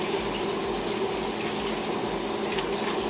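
Cajun boil broth boiling in a wok on a gas burner, a steady bubbling wash of sound with a low hum underneath.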